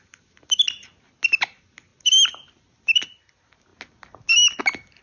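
Pet monkey chirping: a run of short, high squeaks, about one every second at irregular spacing, some with a slight upward slide.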